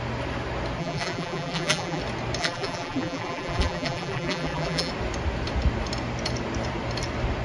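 Light, irregular metallic clicks and taps of a cast-iron differential bearing cap and carrier being handled and seated by hand in a Dana 30 axle housing, over a steady low hum.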